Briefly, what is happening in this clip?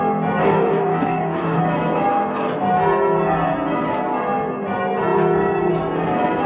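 Church tower bells rung full circle in change ringing, the bells striking one after another in repeating rows that step down in pitch from the highest bell to the lowest.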